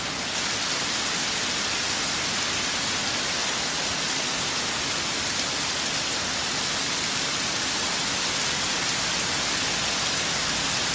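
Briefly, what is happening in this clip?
Steady rain storm falling, an even hiss throughout.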